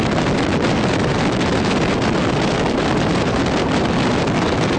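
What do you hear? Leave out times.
Motorboat cruising at speed, about 40 mph: a steady, loud rush of wind on the microphone mixed with the engine and the hull running over the water.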